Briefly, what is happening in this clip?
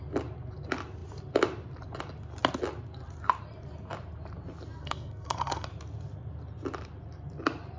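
Slate pencils being bitten and chewed close to the microphone.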